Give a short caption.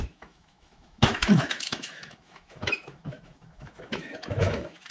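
Metal socket and extension being fitted and turned by hand on a motorcycle's front sprocket nut: scattered clicks and knocks.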